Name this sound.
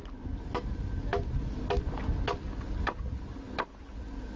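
adze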